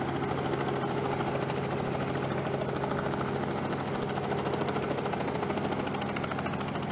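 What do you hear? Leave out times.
Robinson R44 helicopter running, its rotor and six-cylinder Lycoming piston engine giving several steady tones held together, an imperfect A major chord.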